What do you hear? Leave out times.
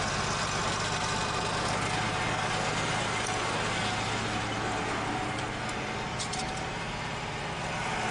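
Wood-Mizer LT35 sawmill's engine running steadily, with no cut being made.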